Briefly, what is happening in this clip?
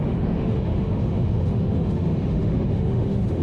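Steady low rumble of an E2 series 1000 Shinkansen running at speed, heard inside the passenger cabin while the train passes through a tunnel.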